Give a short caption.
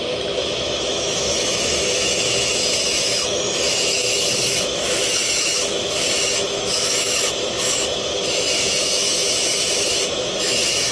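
Dental lab handpiece spinning a carbide bur, grinding the underside of a cast metal implant framework.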